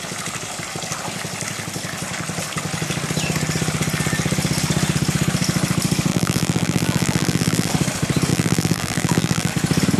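A small motor running steadily with a fast, even pulse, growing louder about three seconds in, over churning water.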